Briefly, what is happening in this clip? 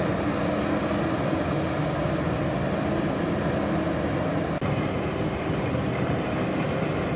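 Rice combine harvester running steadily while cutting and threshing rice.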